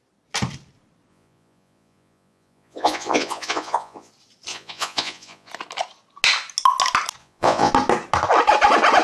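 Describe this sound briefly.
Slime being squeezed and kneaded by hand.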